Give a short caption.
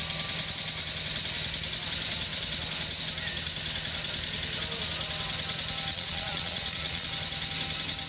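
Dnepr sidecar motorcycle's BMW-derived flat-twin engine idling steadily.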